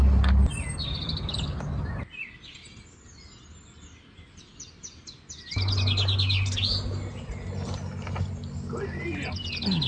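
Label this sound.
bird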